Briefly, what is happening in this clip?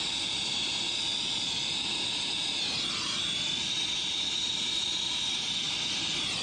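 Brazing torch burning steadily with a hiss on a copper refrigerant line joint, re-soldering it to fix a refrigerant leak.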